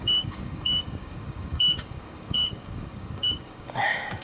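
Five short, high beeps from a car wash entry keypad as a code is punched in, one beep per key press, spaced unevenly about a second apart.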